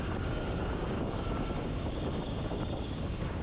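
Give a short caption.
Road traffic noise heard from within moving traffic: a steady low rumble of engines, tyres and wind.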